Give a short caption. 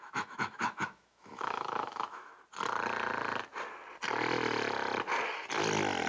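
Gorilla vocalising: a run of short, quick grunts or pants.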